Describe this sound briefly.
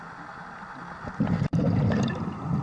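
A scuba diver breathing through a regulator underwater.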